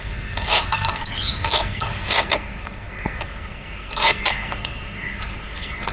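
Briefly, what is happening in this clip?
Crisp snips of a curved blade cutting through bundles of kharkol (arum) leaf stalks, coming irregularly in small clusters, the short pieces dropping into a metal pan.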